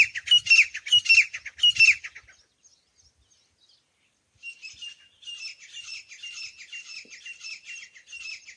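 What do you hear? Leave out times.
Grey francolin calling.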